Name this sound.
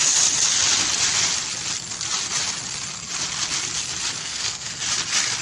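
rustling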